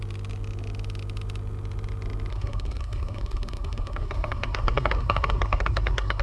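Film soundtrack of a low steady drone with rapid crackling clicks laid over it; the clicks thicken and grow louder about four seconds in.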